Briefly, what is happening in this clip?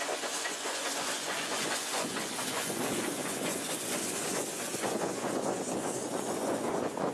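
A steam-hauled mixed goods train rolling past close by, its wagons' wheels clattering over the rail joints.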